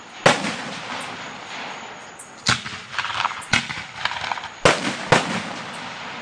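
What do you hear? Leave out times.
Aerial fireworks shells bursting.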